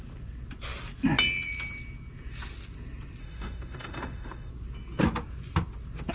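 Scattered clinks and knocks of metal parts as a new clutch slave cylinder is worked into its hole in a Jeep TJ's transmission bellhousing; one knock, a bit over a second in, rings briefly.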